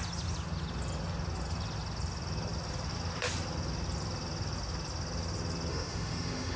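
Broadsword blows in a flat-of-the-blade practice drill: three sharp single cracks about three and a half seconds apart.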